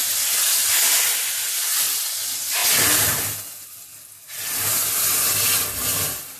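Hot desi ghee tadka with asafoetida and red chillies poured into a pot of cooked dal, sizzling hard. The sizzle eases off about three and a half seconds in, comes up again, and dies away near the end.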